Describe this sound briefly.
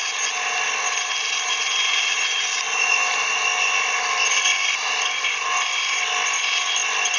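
Band saw running steadily as it cuts a flat piece of wood along a drawn outline.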